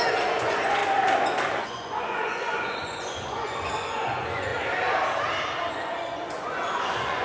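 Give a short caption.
Live sound of a basketball game in a gym: a ball bouncing on the hardwood court with sharp knocks scattered throughout, under players' and spectators' voices calling out.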